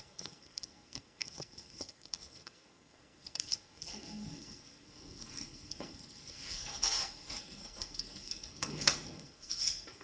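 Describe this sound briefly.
Hands handling paper and cardstock crafting pieces on a desk: scattered soft rustles, scrapes and small taps, with a faint steady hiss underneath.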